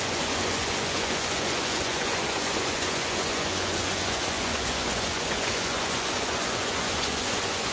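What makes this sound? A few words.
rain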